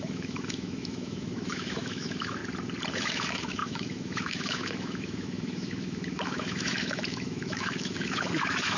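Shallow muddy water splashing and trickling as a woven bamboo basket and hands scoop and sift through it. The splashes come in scattered bouts, busiest and loudest near the end, over a steady low hum.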